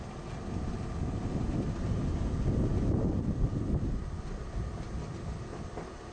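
Wind buffeting the microphone of a camera mounted on a moving car-hauler trailer, over the trailer's rattle and rumble. A stronger gust swells about one and a half seconds in and eases off about four seconds in.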